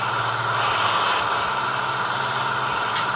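Airbrush compressor running with a steady hum and a light hiss of air.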